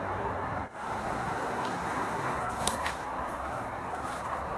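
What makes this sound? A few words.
ambience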